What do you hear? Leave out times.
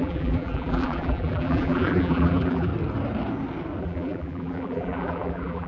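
Eurofighter Typhoon's twin EJ200 turbofan engines, a loud jet roar.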